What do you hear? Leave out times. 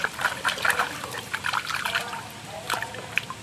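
Water sloshing and splashing in a plastic tub as a hand shakes a small toy animal through it to wash the mud off.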